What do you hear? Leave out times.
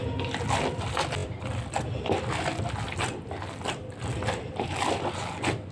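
Hand kneading and squeezing raw minced-chicken kofta mixture in a plastic bowl, giving a run of irregular wet, sticky squishes and clicks.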